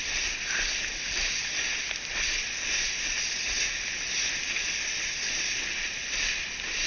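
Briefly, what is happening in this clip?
Steady rushing hiss of water and spray as a knee board is towed over a motorboat's wake, with the wind of the run on the microphone and low buffeting thumps now and then.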